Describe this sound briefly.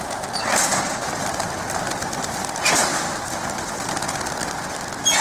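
A released flock of racing pigeons flapping away in a dense whirr of wingbeats that fades as the birds climb off, crossed by about six sharp cracks.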